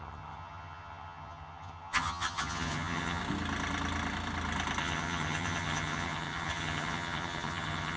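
Kioti CK3510 compact tractor's three-cylinder diesel engine cranking and catching about one and a half seconds in, then running steadily while the front loader lifts and levels the bucket; the engine sound eases off near the end.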